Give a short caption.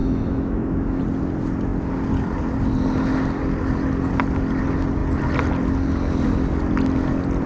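Steady low engine drone at a constant pitch, running without change, with faint wind rumble on the microphone.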